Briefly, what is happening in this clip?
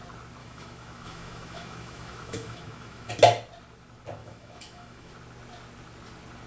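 A few small clicks and taps of small metal clock parts and hand tools being handled on a workbench, over a steady faint hum.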